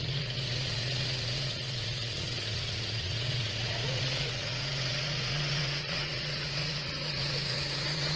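Diesel pulling tractor's engine running flat out at steady high revs under load as it drags a weight-transfer sled, a steady unbroken drone.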